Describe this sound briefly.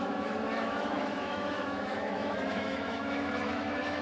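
A field of Legends race cars racing past at high revs, their Yamaha motorcycle engines whining.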